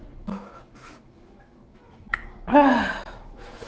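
A woman gasping and breathing sharply through her open mouth, with a short moan falling in pitch about three seconds in: distress from the burn of a Carolina Reaper chili pepper.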